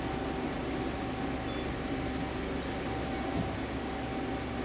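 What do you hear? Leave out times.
Hyundai Wia L300MSC CNC turning center running, its main spindle spinning a round bar held in the three-jaw chuck. The sound is a steady machine hum with several steady whining tones.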